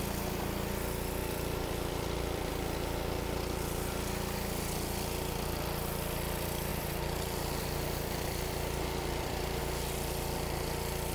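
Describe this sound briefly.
Honda GC160 single-cylinder engine driving a pressure washer pump, running steadily under load with the hiss of the water jet over it. The engine is surging, a fault the owner traces to the carburettor.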